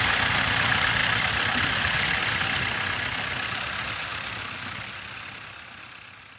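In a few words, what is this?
tractor engine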